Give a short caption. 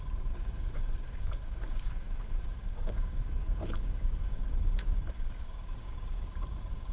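Wind buffeting the camera microphone with a steady low rumble, while small waves lap against the kayak hull.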